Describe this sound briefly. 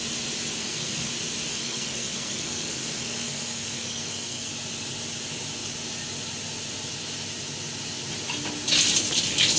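CNC milling machine humming steadily.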